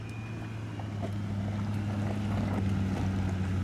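Land Rover Discovery 2 engine held at steady high revs under full throttle in first gear, labouring to climb a muddy rut, with a few knocks from the wheels and underside. The onlookers call it gutless and think something is wrong with the engine.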